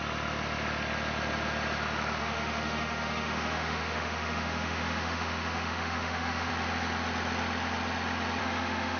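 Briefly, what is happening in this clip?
Kubota B7100 tractor's three-cylinder diesel engine running steadily at PTO speed, turning a NorthStar PTO generator under charging load.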